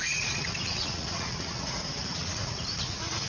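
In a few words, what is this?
ambience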